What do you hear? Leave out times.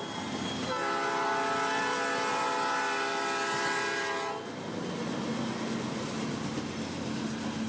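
Norfolk Southern GE diesel freight locomotive's air horn sounding a series of long blasts and one short blast, several tones at once, the pattern of a grade-crossing warning. Under the horn is the rumble of the locomotives' engines and the train's wheels clattering over the diamond crossing as the train rolls past.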